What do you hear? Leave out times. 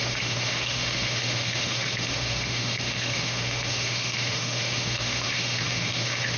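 Battered shrimp deep-frying in hot oil: a steady crackling sizzle, with metal tongs turning the shrimp in the pot.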